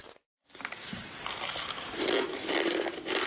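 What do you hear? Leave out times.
Close-miked crunching of ice being bitten and chewed, a rapid run of crisp crunches.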